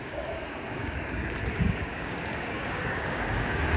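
A vehicle approaching on the street: its road noise is a steady hiss that grows gradually louder.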